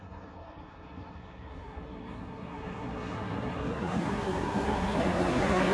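CP 5600-class electric locomotive hauling an Intercidades passenger train, approaching and passing at speed. A rushing wheel-and-rail noise grows steadily louder, peaking as the locomotive goes by near the end, with a low hum from the locomotive.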